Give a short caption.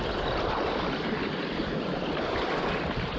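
Steady wind noise on the microphone over the wash of shallow water.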